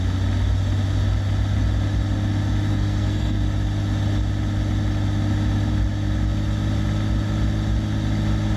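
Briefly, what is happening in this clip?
Cessna TU-206D's turbocharged six-cylinder piston engine and propeller running steadily on the approach to landing, a loud droning with an even pitch.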